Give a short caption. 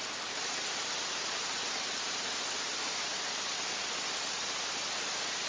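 Steady, even hiss like static or white noise, unchanging throughout; no engine is running.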